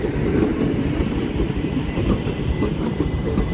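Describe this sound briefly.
Southeastern electric multiple unit rolling slowly past, with a steady low rumble and motor hum.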